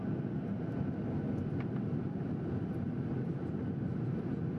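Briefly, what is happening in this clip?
Steady cabin noise inside a Boeing 737-800 in flight: the jet engines and the airflow over the fuselage make an even rumble, with a faint steady whine above it.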